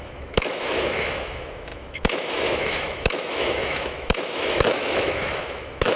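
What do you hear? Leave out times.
Rapid handgun fire from several shooters at once in a bowling-pin shoot.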